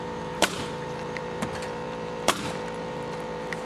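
Pneumatic coil nailer firing nails through a foam insulation panel: two sharp shots about two seconds apart, with a few lighter clicks, over a steady mechanical hum.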